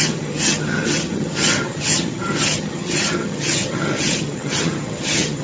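Bristle hairbrush swept repeatedly over short, cream-coated hair, giving faint, even brushing swishes at about two a second.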